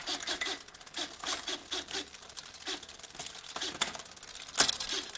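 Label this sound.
electronic shifter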